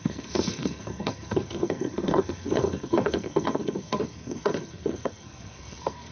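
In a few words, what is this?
knocks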